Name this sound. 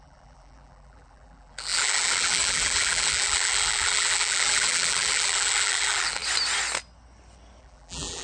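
drill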